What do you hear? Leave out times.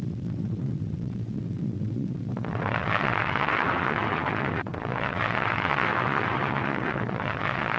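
Deep continuous rumble of a volcanic eruption.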